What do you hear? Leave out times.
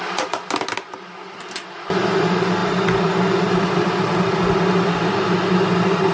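A few clicks as a plastic food container is handled.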